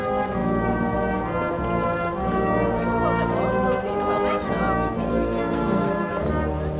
København K, København, Danemark - Orchestra
Danish orchestra in the street, Zoom H6